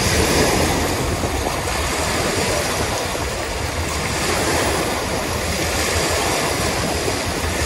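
Small waves washing onto a sandy beach, a steady rushing of surf with wind on the microphone.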